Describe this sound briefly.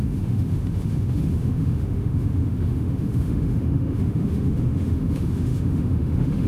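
Car cabin noise while driving: a steady low rumble of the engine and tyres on a worn asphalt road.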